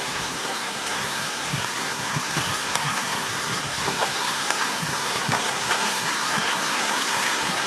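Tyres of a slow-moving vehicle rolling on a wet gravel road, a steady hiss with many small irregular crackles and pops of wet grit under the tread.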